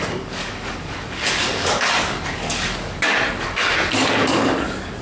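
A run of short scraping, sliding noises from tools being handled at a workbench, the loudest three coming quickly one after another a little past the middle.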